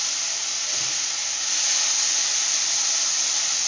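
Hot oil sizzling steadily in a nonstick wok as split lentils (dal) fry in it with mustard seeds and a dried red chilli: the tempering stage of upma.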